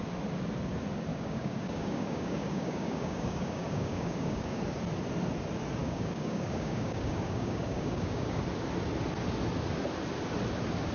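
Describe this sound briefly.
Steady rush of a waterfall and white-water creek, a constant noise with no breaks.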